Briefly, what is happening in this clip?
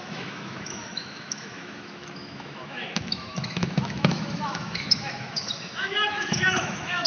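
Basketball game on a wooden indoor court: the ball bouncing as it is dribbled, short high sneaker squeaks, and players calling out.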